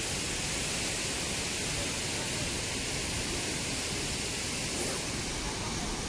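Steady rushing noise of sea surf breaking along a rocky shore.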